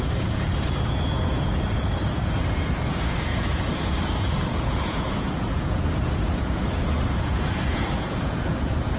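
Wind buffeting the microphone: a steady low rumble with stronger gusts near the end.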